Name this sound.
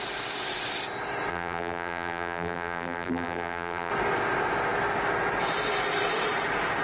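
air nozzle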